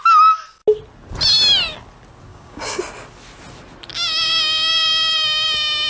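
A cat's quick run of cackling chirps, cut off about half a second in. Then a grey kitten meows: a short falling meow at about a second and a half, and one long, drawn-out meow from about four seconds in.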